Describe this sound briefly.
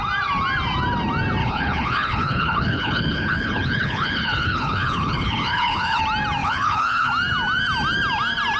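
Fire engine's emergency siren on a call, sounding a slow rising-and-falling wail together with a fast yelp, over the rumble of the truck and traffic.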